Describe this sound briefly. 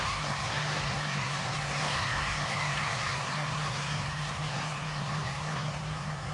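Tractor-driven Pöttinger wood chipper running steadily, with two spells of loud chipping as branches are fed in.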